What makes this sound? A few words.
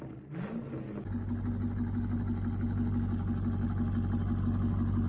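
car engine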